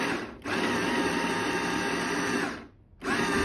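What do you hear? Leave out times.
A few clicks and knocks as the chopper parts are fitted.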